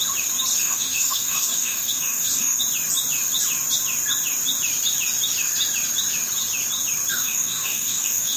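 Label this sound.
insects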